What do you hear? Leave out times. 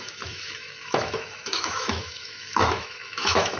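A metal slotted spoon scraping and stirring chicken pieces in masala around a metal pan, in irregular strokes, with frying going on underneath.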